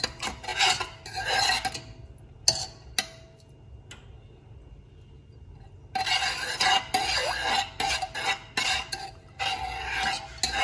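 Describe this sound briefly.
Metal spoon stirring loose tea leaves into milk in a stainless steel milk pan, scraping and clinking against the pan in quick rasping strokes, in two spells.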